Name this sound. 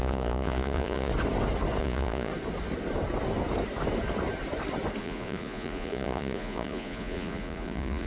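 jet airliner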